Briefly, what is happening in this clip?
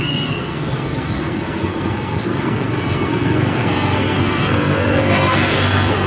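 Diesel engine of a large coach bus running slowly as it manoeuvres, a steady low drone.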